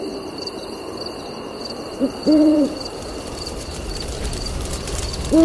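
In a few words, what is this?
owl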